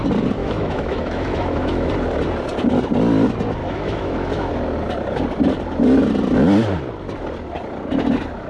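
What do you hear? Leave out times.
Enduro dirt bike engine under hard riding, revving up and dropping back again and again as the throttle is opened and closed, with a few sharp dips in pitch.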